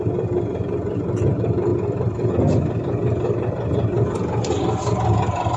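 Low, steady engine hum, like a diesel running at idle, with one sharp knock about two and a half seconds in.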